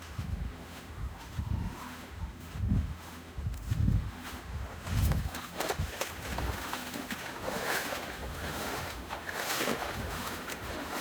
Soundscapes > Nature
The Sea at Beresford, August 10, 2025
A walk along the shore line at low tide. People are wading in the water, children are laughing and very little wind.
asmr, beach, crowd, field-recording, laughter, ocean, sea, seaside, shore, water